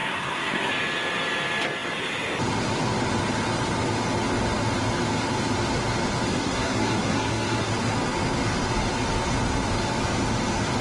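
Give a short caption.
Steady machinery noise from an Iskander missile launcher, its gas-turbine-driven power unit running as the missile is raised to vertical before launch.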